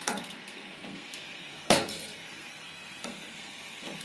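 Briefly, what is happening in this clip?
Irregular metallic clinks and knocks of a ratchet wrench and spanner working the flange bolts of a Tokico 2-inch flow meter's housing.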